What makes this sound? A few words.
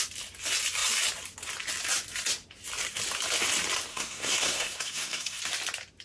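wrapping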